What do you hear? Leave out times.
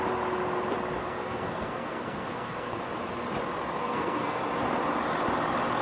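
London Midland Class 170 Turbostar diesel multiple unit pulling out under power, its diesel engines running with a steady whine, slowly fading as it moves away.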